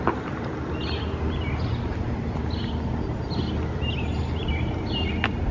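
A small bird chirping over and over, short calls about once or twice a second, over a steady low background rumble. One sharp click about five and a half seconds in.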